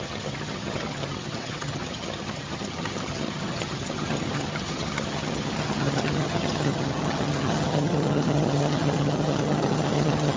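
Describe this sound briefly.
Rain falling steadily through a thunderstorm.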